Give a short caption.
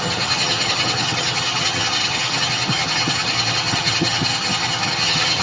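Ridgid drill press running with its bit grinding slowly into a wooden block: a steady rasping scrape over the motor's hum.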